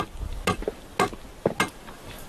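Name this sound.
knocking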